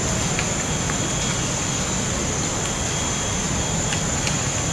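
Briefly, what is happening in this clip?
Forest insects keeping up a steady, high-pitched drone, over a low rumble.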